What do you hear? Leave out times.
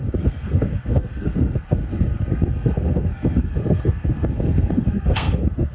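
Britânia 240 desk fan running close to the microphone.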